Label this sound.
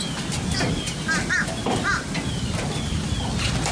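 ambience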